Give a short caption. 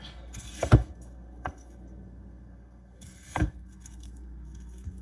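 Chef's knife cutting through a red onion and knocking on an end-grain wooden cutting board.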